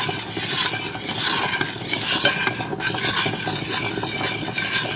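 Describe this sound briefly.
Metal spoon stirring milk and melted butter in a stainless steel pot, scraping and clinking against the pot's sides.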